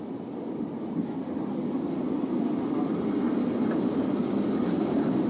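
Articulated electric street tram running on rails set in cobblestones, its rolling noise growing steadily louder as it approaches and passes close by, with a faint high whine from about two and a half seconds in.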